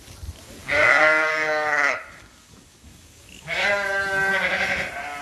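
Sheep bleating: two long bleats, the second starting about a second and a half after the first ends.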